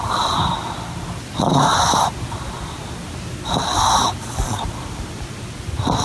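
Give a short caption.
Small black-and-tan dog snoring in its sleep.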